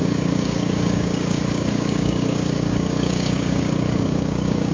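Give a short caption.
Engine of the vehicle carrying the camera, running steadily at an even cruise along a road.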